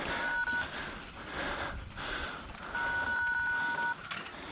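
A phone's keypad dialing tones, two beeps each made of two tones sounded together: a short one about a quarter second in and a longer one about three seconds in, over steady background noise. The phone is dialing by itself.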